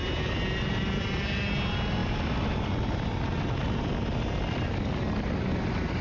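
IAME KA100 kart's 100cc two-stroke engine running hard on track under a dense rush of noise, its pitch lines coming back clearer near the end.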